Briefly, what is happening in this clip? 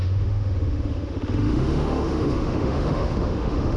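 Suzuki Djebel 250XC's single-cylinder engine running as the bike rides along at low speed.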